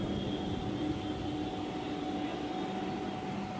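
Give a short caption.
CASA C295 twin-turboprop approaching, a steady low propeller drone growing slightly louder as it nears.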